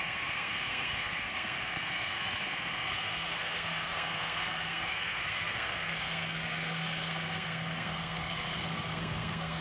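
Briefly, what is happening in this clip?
Airbus A340-300's four CFM56 turbofan engines at taxi power: a steady jet rush with a high whine as the airliner taxis past.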